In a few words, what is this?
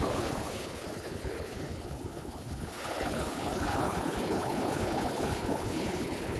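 ocean waves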